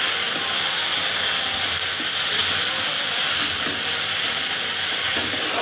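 Chopped capsicum and onion sizzling in hot oil in a steel kadai, a steady hiss, while a spatula stirs them with a few faint scrapes against the pan.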